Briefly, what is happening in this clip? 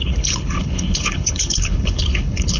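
A person chewing garlic fries.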